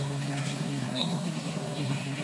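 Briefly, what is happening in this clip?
Wild birds calling: a steady scatter of short, high chirps.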